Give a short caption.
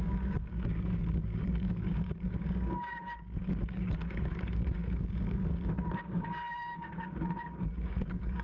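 Mountain bike riding over a rough trail, heard through a camera mounted on the bike: a continuous loud, low rumble and rattle of the tyres and frame, with wind on the microphone.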